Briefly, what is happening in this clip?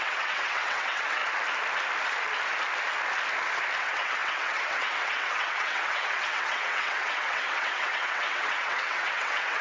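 A large audience applauding, long and steady.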